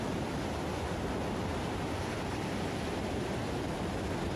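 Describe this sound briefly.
Ocean surf breaking and washing up on the beach.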